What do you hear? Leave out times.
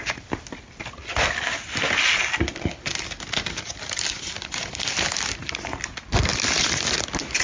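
Rustling and crinkling of paper and record packaging as a vinyl LP and its press release are handled.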